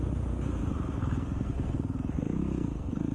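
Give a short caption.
Yamaha dirt bike engine running hard while being ridden, its revs rising and falling as the rider works the throttle, heard close up from a camera mounted on the bike.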